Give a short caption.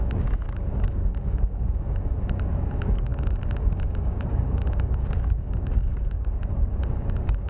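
Car driving, heard through a dashcam: a steady low rumble of engine and road with frequent small clicks and rattles.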